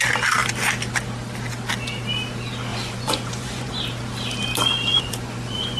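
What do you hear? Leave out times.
Eggshells crunching and clicking as eggs are cracked and separated by hand.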